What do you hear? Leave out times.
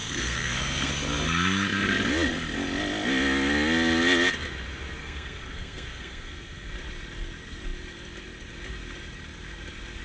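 Dirt bike engine revving under way, its pitch climbing and dropping back again and again as the rider accelerates and shifts.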